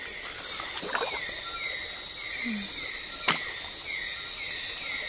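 Night chorus of insects: a steady high-pitched buzz with a short falling chirp repeating two or three times a second. A single sharp click comes about three seconds in.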